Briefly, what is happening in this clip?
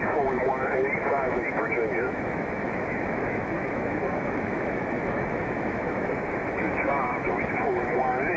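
Shortwave amateur-radio reception on 3816 kHz, in the 80-metre band.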